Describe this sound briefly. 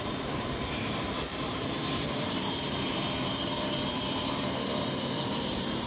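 Bandsaw cutting through a slab of sonokeling (Indian rosewood), a loud, steady, high-pitched sawing noise over the machine's running rumble.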